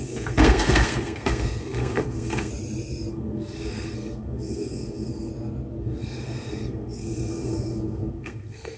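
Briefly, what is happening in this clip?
Handling sounds of a cardboard model display box being picked up and turned over in hand: irregular rustling and scraping.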